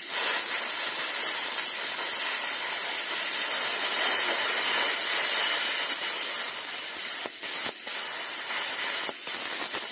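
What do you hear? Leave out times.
Plasma cutter cutting sheet steel.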